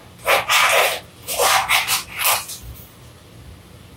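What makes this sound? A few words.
scissors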